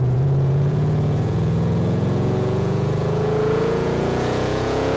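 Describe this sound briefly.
LSX V8 (GM LS-based) in a 1968 Camaro SS, heard from inside the car.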